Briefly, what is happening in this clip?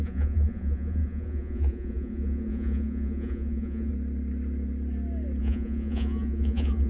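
A 2018 Camaro RS's six-cylinder engine revs up as the rear tyres spin on loose gravel in a light burnout, the revs rising and falling over a loud hiss and crackle of tyres and gravel.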